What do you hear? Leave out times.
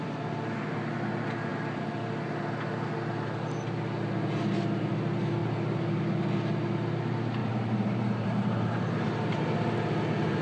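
Deutz Agrotron 130 tractor's diesel engine running steadily under load as it pulls a six-furrow plough, heard from inside the cab.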